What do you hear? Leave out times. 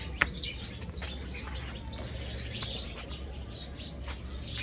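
Small birds chirping in quick, scattered calls, over a steady low rumble.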